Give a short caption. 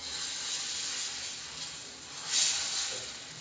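Rice-and-green-garlic batter hitting a hot, unoiled nonstick pan and sizzling as it sets into a lacy pancake full of holes.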